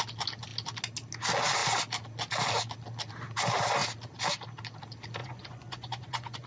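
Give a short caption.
Close-up mukbang eating of jjajangmyeon: black-bean noodles slurped in loud short bursts several times, with chewing and the crunch of pickled yellow radish in between, over a low steady hum.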